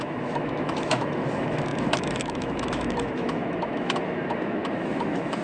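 Inside a car cabin: a steady hum of engine and road noise, with light clicks and ticks at irregular intervals.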